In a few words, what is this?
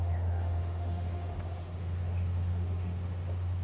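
birds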